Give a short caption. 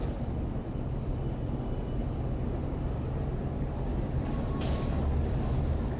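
Hong Kong Light Rail vehicle approaching slowly along the track: a steady low rumble of wheels and traction equipment.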